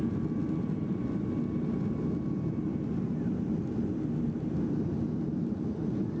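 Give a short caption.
Steady jet engine and airflow noise inside a Boeing 737 cabin during the climb after takeoff: a loud, even rumble.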